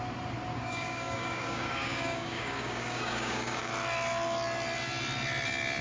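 Table saw running with a dado stack blade: a steady motor hum, joined from about half a second in by the louder noise of the dado cutters cutting a groove along a strip of hardwood.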